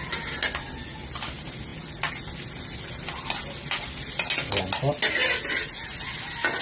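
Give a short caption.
Minced garlic and chopped onion sizzling as they fry in a metal wok, with a metal spatula stirring, scraping and clacking against the pan many times.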